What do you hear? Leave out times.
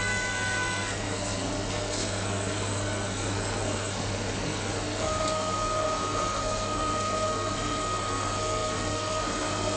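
Errepi Vittoria 1600 automatic machine running: a steady hum with several steady whining tones and a few light clicks.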